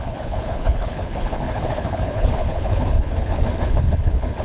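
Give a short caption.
A freight train's open gondola wagons rolling past close by: a steady rumble with the wheels clattering over the rail joints.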